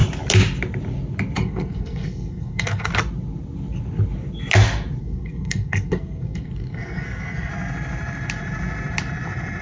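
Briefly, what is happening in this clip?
Plastic clicks and knocks as a Sony Discman D-88 portable CD player is handled, its lid and parts snapped and a headphone plug pushed into its jack.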